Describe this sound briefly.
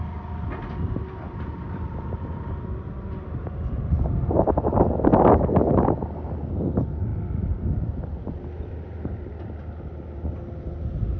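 Hitachi hydraulic excavator's diesel engine running steadily, with a steady higher whine over the drone and occasional knocks as its bucket works among stone blocks.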